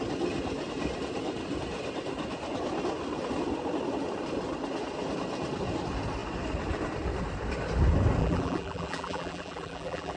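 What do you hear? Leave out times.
Steel wheels of a vélorail (rail bike) rolling along the rails, a steady rolling noise with clacks over the rail joints.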